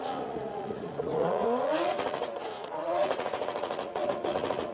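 Car engine being free-revved hard while stationary: a few quick rising and falling revs, then held high from about three seconds in with a fast popping crackle.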